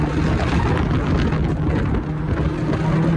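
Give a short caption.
Nissan Bluebird's SR20 drift engine revving up and down over and over while its rear tyres squeal and smoke through a drift.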